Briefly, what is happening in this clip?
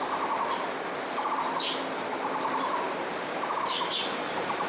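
Taiwan barbet calling.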